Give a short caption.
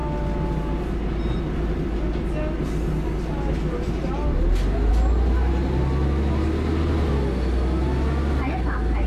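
Cummins LT10 straight-six diesel of a Leyland Olympian double-decker bus, heard from inside the lower deck, running steadily.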